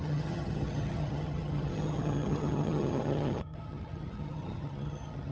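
Urban street traffic noise with a heavy low rumble. It breaks off sharply a little under three and a half seconds in, runs quieter for about two seconds, then comes back louder.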